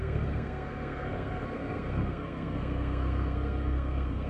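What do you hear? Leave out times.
Motorcycle engine running steadily while being ridden, with wind rumble on the microphone.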